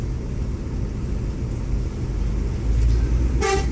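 Steady low rumble of idling traffic heard from inside a car, with one short vehicle horn toot near the end.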